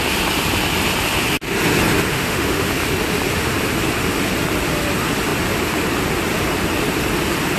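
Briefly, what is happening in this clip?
Steady loud rushing of a swollen mountain river in flood, a torrent of muddy water pouring over rocks.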